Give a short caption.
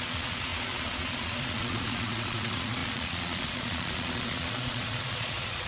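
Model freight train led by a diesel locomotive running along the track, a steady rushing rattle of wheels on rails with a low engine-like hum.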